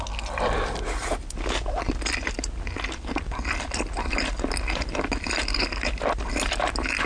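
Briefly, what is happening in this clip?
Close-miked chewing of sauced boneless fried chicken: wet, crunchy mouthfuls with lip smacks.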